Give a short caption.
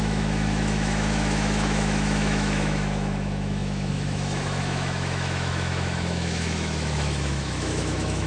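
Farm utility vehicle's engine running steadily while driving along a dirt lane.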